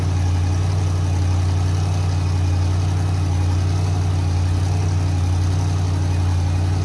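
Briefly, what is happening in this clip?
A large engine idling steadily: a loud, deep, even drone that does not change.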